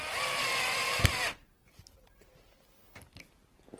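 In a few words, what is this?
drill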